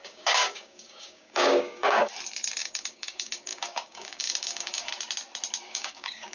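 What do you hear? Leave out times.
Plastic pipe parts and plywood pieces being handled and fitted together: repeated knocks, clicks and scraping.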